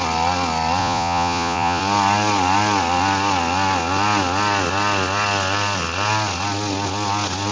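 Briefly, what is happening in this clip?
Backpack brush cutter with a nylon string head running at high revs while cutting grass.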